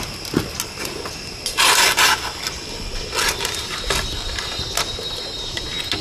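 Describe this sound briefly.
Steady high-pitched insect chorus of crickets or cicadas.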